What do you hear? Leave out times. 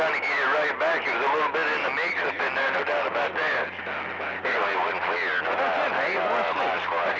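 CB radio receiving channel 28 (27.285 MHz): voices of long-distance skip stations come through static and distortion, too garbled to make out, with steady tones humming under them.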